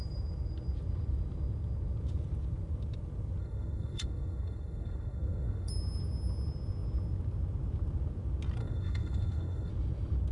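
Steady low rumble of road and engine noise inside a moving car's cabin. A thin high tone sounds at the start for a couple of seconds and again about five and a half seconds in, with a sharp click in between and a few small clicks near the end.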